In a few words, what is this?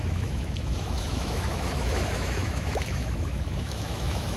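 lake waves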